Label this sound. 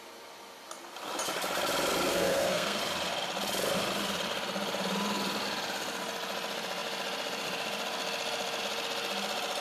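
outboard motor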